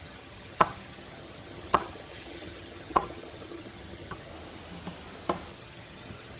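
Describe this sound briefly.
A plastic toy figurine tapped down on a tabletop as it is walked along.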